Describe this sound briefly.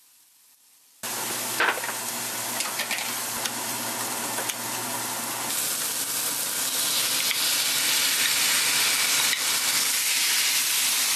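Food frying in a nonstick frying pan, stirred with a wooden spatula: Spam, onion, kimchi and rice sizzling.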